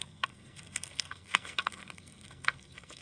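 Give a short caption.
A knife clicking and tapping against a metal plate as raw catfish is cut into chunks.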